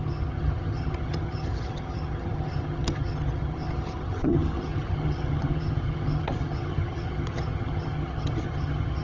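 Light clicks and ticks of small objects being handled on a tabletop, with one sharp knock about four seconds in, over a steady low hum.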